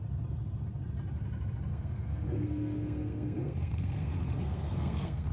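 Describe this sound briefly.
Car engines running with a steady low rumble.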